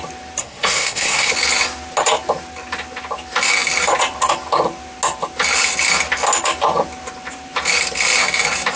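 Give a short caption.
Four-jaw lathe chuck being adjusted by hand while dialling in a workpiece to run true.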